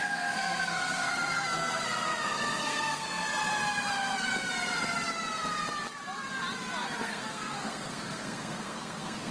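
A siren winding down, its pitch falling slowly and steadily for about eight seconds, over the low running of passing motorcycle engines.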